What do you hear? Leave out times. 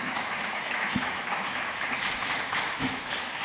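Audience applauding.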